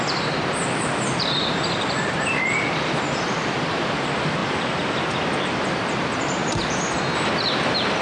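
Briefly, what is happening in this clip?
Steady rush of a river with short bird chirps.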